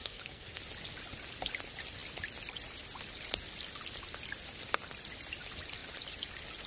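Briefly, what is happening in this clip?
Steady rain falling on a lake: an even hiss of many small drops hitting the water, with scattered sharper single drop ticks.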